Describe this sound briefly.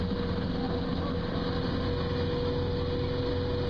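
Small passenger boat's engine running steadily under way.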